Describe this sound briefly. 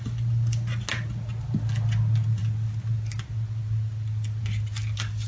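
Paper backing and transfer tape of a vinyl decal being peeled apart and handled.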